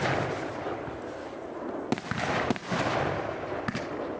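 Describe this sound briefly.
Aerial fireworks going off in quick succession.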